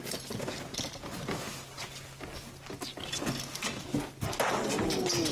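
Footsteps and the scuffs and knocks of cardboard boxes being carried and set down. About three-quarters of the way through, a sharp thud, the loudest sound, is followed by a short ringing rattle.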